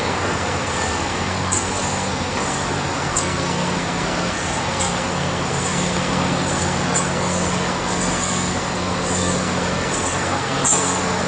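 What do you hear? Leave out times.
Outdoor ambience.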